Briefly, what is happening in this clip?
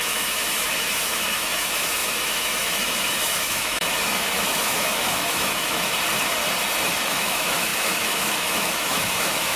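Standing steam locomotive 34052 Lord Dowding, a rebuilt Bulleid light Pacific, hissing steadily as it lets off steam.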